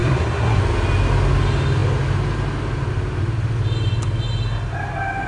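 Steady low background rumble, like distant traffic, with a few faint short tones near the end.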